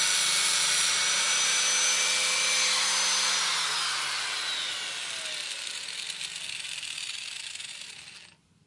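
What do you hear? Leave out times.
Electric angle grinder with a sanding disc running at full speed, sanding a wooden pen handle, with a steady high whine.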